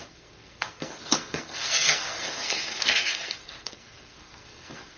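A hardcover picture book being handled and closed: a few light taps, then the rustle and slide of paper and cover for a couple of seconds as the book is shut and turned over.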